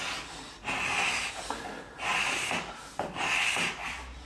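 Carbide scraper pulled in short strokes across a wooden kitchen worktop, about one rasping stroke a second, taking fine shavings off the old oil finish and stains around the tap base.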